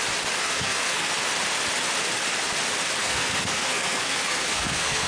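Heavy typhoon rain pouring onto a flooded road: a steady, even hiss, with a few short low thumps near the end.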